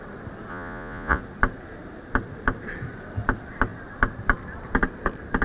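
Table tennis rally: the ball clicks sharply off the table and the players' rackets in quick alternation, starting about a second in. A quicker run of clicks comes near the end, where the rally stops.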